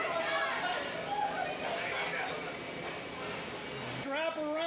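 People's voices throughout, not clear enough to make out words. From about three and a half seconds in, one louder voice comes to the front, rising and falling in pitch as in a drawn-out holler.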